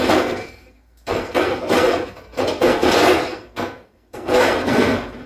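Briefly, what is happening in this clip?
Metal pots, pans and lids clattering and scraping in a run of loud bursts.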